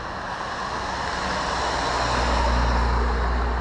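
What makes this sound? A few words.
car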